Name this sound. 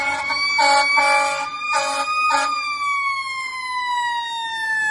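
fire engine siren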